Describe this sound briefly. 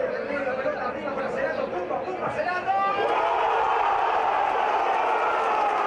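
Excited Spanish-language football commentary by a man, filling the whole stretch.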